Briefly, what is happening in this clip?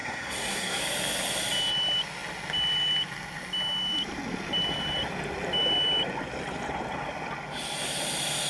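Scuba diver breathing through a regulator.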